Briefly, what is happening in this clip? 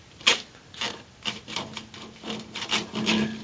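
Black plastic wire loom with red and green wires being fed down into an engine bay, rubbing and scraping against the car's metal in a string of short, faint scrapes and taps.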